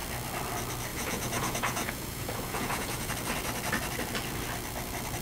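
Charcoal pencil scratching across sketchbook paper in faint, repeated shading strokes.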